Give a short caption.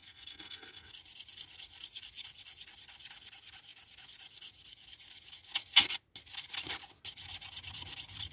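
Nail buffer block rubbed in rapid back-and-forth strokes over a clear plastic window unit from a diecast model, buffing scuffs out of the glazing.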